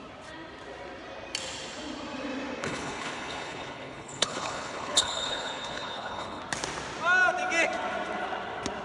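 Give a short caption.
Badminton rally: rackets smacking the shuttlecock in sharp, irregular hits, echoing in a large hall.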